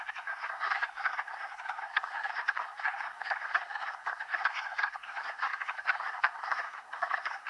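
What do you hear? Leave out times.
A breeding chorus of many wood frogs, a steady, dense chatter of short overlapping calls from males calling to attract mates.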